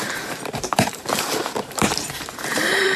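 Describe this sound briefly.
Scissors blade slitting the packing tape on a cardboard shipping box.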